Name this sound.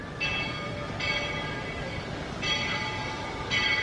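locomotive bell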